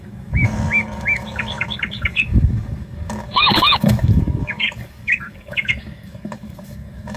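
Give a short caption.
Small-animal chirping.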